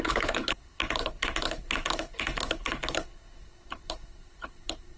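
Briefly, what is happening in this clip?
Typing on an MxSS custom 65% mechanical keyboard, a polycarbonate case with a brass weight, lubed T1 tactile switches and GMK DMG keycaps. Quick runs of keystrokes with short pauses.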